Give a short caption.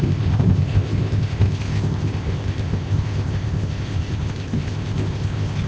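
Steady low rumble of a car's engine and tyres heard from inside the cabin while driving in traffic.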